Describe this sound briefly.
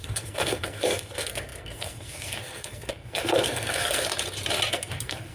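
Folded slips of lined notebook paper being unfolded by hand, crinkling and rustling in irregular spells.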